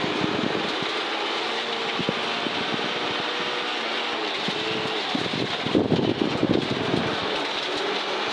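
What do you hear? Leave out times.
Onboard sound of a 1983 Audi Quattro Group B rally car, its turbocharged five-cylinder engine running hard with revs rising and falling through the gears, over a constant rush of gravel spraying against the underbody.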